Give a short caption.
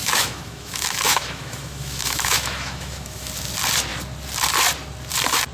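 Dry, gritty dirt crumbled and poured by hand in a tub.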